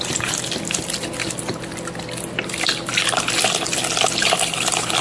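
Chicken broth being poured into the stainless inner pot of an Instant Pot Duo Plus over the greens: steady liquid splashing and trickling.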